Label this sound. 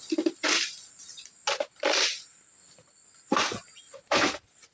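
harvesting sickle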